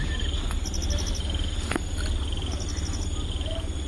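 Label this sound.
insects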